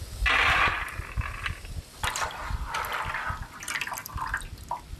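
Water sloshing and splashing in several short bursts as green peas are rinsed.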